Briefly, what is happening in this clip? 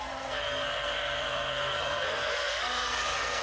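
Electric motors and gearing of a radio-controlled tipper truck whining as the bed is lowered and the truck drives off over dirt.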